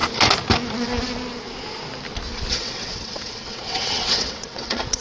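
Honey bees buzzing around freshly installed hives, one flying close by with a steady hum about a second in. A few sharp wooden knocks in the first second as gloved hands handle the wooden hive parts.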